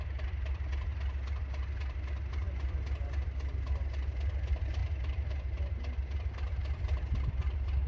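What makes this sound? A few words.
diesel locomotive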